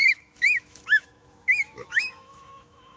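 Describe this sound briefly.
Black pigs grunting.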